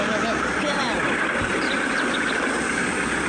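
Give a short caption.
A miniature model tractor's motor runs steadily as it hauls a loaded trailer.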